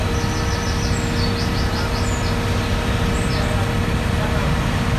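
Heavy diesel engine running steadily with a low drone and a faint steady hum above it; a small bird chirps in quick series of high notes over the first few seconds.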